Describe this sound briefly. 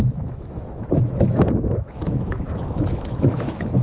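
Wind rumbling on the microphone over water lapping against a kayak hull, with scattered light knocks and clicks and a few brief louder splashy patches.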